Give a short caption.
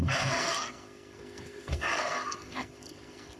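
A man breathing hard.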